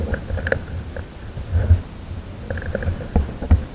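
Skis running over groomed snow: a faint, uneven low rumble broken by several sharp knocks, the loudest near the end.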